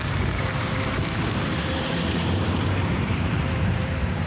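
Steady city traffic noise from cars and buses driving past on a wide road, with wind rushing on the microphone.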